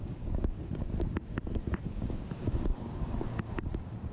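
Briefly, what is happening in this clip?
Wind and handling rumble on a GoPro action camera clipped to a backpack chest strap while walking, with many small irregular clicks and knocks as the camera jolts with each step.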